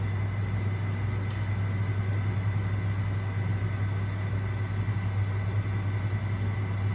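Steady low mechanical hum with a faint high whine above it, like an appliance motor running; one faint click about one and a half seconds in.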